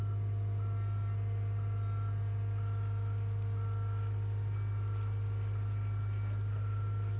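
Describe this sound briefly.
Engine of a compact machine fitted with The Beak concrete-removal attachment, running steadily at a constant pitch while it pries up a concrete walkway.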